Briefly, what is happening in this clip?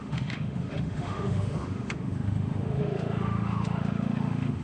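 A man's voice mumbling indistinctly while he eats, with no clear words.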